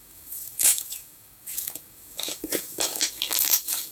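Slime being squeezed and stretched by hand, giving one sharp crackle about a second in and then a run of small pops and crackles in the second half.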